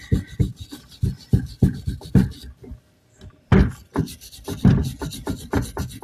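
A small brush scrubbing back and forth over the pitted copper commutator of an old starter armature, about three strokes a second, to clean corrosion off the contact surface. The strokes stop for about a second partway through, then start again harder.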